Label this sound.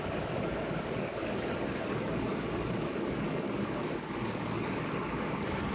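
background noise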